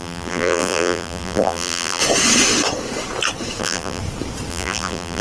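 Mouth sounds of a person chewing a bite of pepperoni pizza: soft chewing with scattered sharp clicks, busier in the first few seconds and quieter toward the end.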